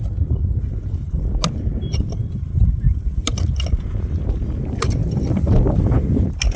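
A hand digging tool striking stony, rocky earth in a pit: about five sharp, separate knocks at uneven intervals, over a steady low rumble.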